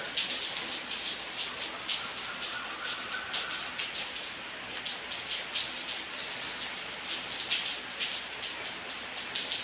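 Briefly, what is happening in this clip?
Steady rain pattering.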